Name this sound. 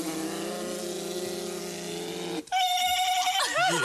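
voice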